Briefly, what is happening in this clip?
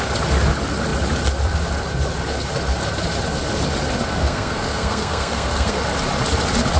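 ATV engine running steadily while riding a rough trail, mixed with wind and trail noise.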